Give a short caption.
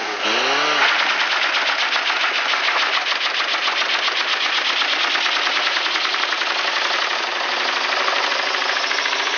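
Old Mitsubishi Lancer's engine revved up in a few rising blips.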